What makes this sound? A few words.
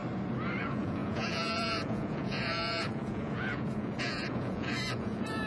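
saxophone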